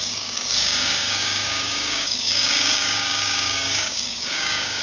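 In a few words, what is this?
belt grinder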